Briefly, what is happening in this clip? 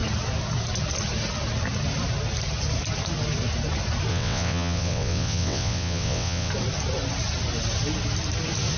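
Outdoor background: a steady low rumble with faint, indistinct human voices.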